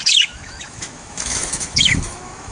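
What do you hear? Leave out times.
Male budgerigars chattering: a quick, irregular run of short high chirps and clicks, with a few faint lower whistled glides.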